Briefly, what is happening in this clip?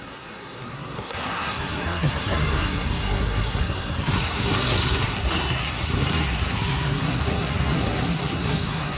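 KTM motorcycle engine running under way.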